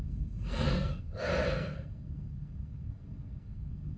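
A person yawning: a long breathy intake of air, then a louder breathy exhale.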